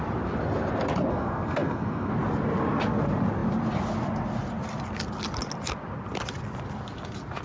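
Keys jangling with a series of sharp clicks and knocks, the loudest about one and one and a half seconds in and a cluster of jingling clicks around five and a half seconds in: keys and door handling at a 1996 Daihatsu Hijet mini truck's cab.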